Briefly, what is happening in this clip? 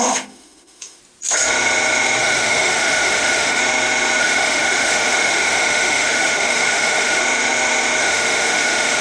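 Several sharp clicks and knocks.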